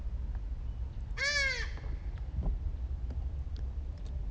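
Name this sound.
bird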